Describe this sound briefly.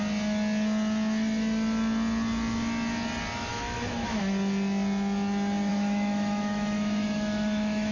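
Peugeot 405 STi race car's engine heard from inside the cockpit, running hard at high revs.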